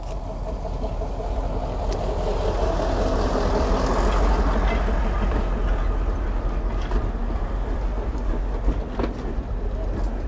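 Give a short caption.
A train approaching and passing slowly.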